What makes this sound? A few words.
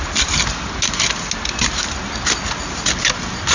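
knocks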